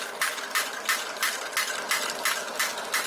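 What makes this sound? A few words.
drop hammer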